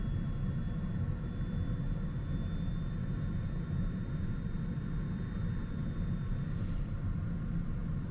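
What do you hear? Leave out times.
M&D Flugzeugbau MDTJ-42 small turbojet sustainer on an LS4 glider starting up.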